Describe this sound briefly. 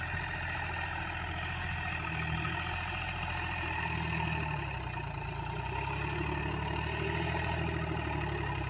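John Deere 5103S tractor's three-cylinder diesel engine running steadily under load as it pulls a nine-tine cultivator through dry stubble. It grows gradually louder as the tractor draws nearer.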